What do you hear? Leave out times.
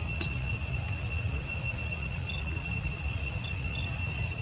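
Steady high-pitched drone of insects over a low steady rumble.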